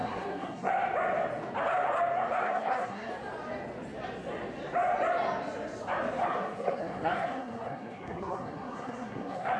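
A dog barking and yipping repeatedly in loud bursts as it runs an agility course.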